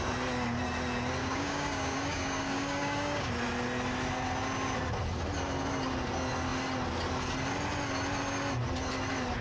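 BMW 1M hillclimb car's engine running hard under load, heard inside the cabin. The engine note holds high with small pitch steps and a few short dips as the car changes gear, going from third down to second.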